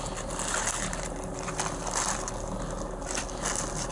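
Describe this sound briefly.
Close handling noise: rustling and crinkling with scattered small clicks and scrapes, as things are moved about during a search of a car's interior.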